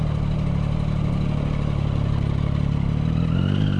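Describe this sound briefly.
Triumph Street Triple 675R's 675 cc inline-three engine accelerating.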